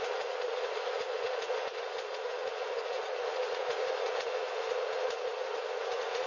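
Stick (SMAW) welding arc burning steadily on a steel pipe flange joint: a continuous crackle with many small pops.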